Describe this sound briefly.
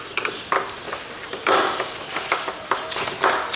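Irregular sharp clicks and knocks of hard plastic as a screwdriver works at the air duct fastening on a car's air filter housing, being undone to change the air filter.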